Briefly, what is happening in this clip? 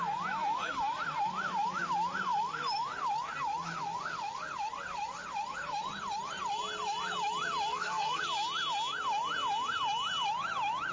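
Emergency-vehicle siren in a fast yelp.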